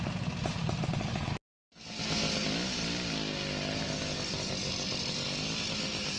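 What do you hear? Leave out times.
Vintage trials motorcycle engines running and revving through a trials section, the pitch rising and falling with the throttle.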